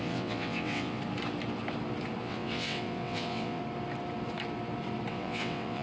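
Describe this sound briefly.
Propane stove burner hissing steadily under a griddle.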